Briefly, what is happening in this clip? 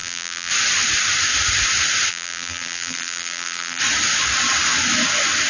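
Steady rain falling on a wet street, an even hiss throughout, with a few faint ticks.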